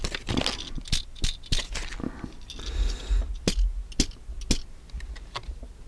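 Irregular small clicks, taps and light scrapes of 1:64 die-cast model cars being handled, with a brief rustle about two and a half seconds in.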